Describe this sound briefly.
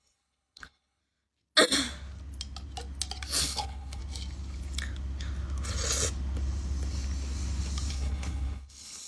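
A few faint clicks.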